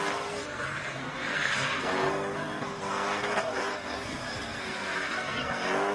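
BMW M20 straight-six engine of a spinning car held at high revs, its note steady and dropping back briefly a few times, over the hiss and squeal of spinning rear tyres.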